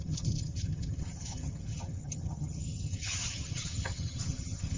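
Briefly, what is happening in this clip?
Pancake frying in oil in a pan: a steady sizzle that swells several times, with scattered clicks and scrapes of a wooden spatula against the pan.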